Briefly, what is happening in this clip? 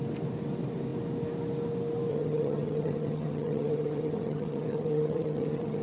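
Steady cabin noise of an Embraer E175 regional jet taxiing, heard from a window seat over the wing: an even rumble from the engines at taxi power, with a constant mid-pitched hum running through it.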